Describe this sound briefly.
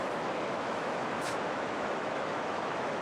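Steady, even rush of surf on an open sandy beach.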